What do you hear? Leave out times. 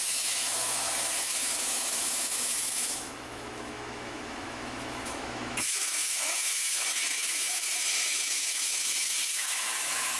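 Cut50L plasma cutter's torch hissing steadily as it cuts on a CNC table.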